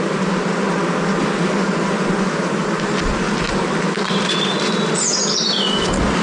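Honeybees buzzing in a steady hum over an open, crowded hive. A few faint clicks and one short high chirp falling in pitch come in past the middle.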